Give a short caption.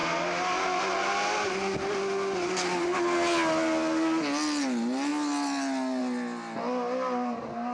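Small racing hatchback engines revving hard through tight cone chicanes, the pitch climbing and dropping again and again as the drivers lift off, brake and accelerate. Three separate passes are heard.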